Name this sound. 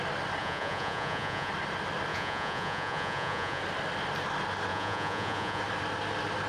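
diesel locomotive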